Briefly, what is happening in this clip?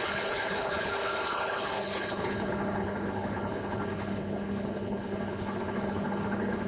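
Sawmill machinery running: a saw cutting wood over a steady mechanical hum.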